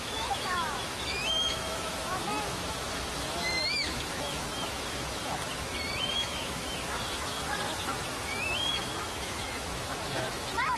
Morasko, close to Campus UAM, Moraskie ponds - swan with cygnets
a pond swarmed with different birds. swan with a few cygnets, ducks and their young, pigeons basking and fighting with each other on a cobbled bank. other bird spices i wasn't able to recognize, acting hostile towards other birds and chasing it away. a few Sunday strollers taking pictures and relaxing at the pond.
Poznan, Poland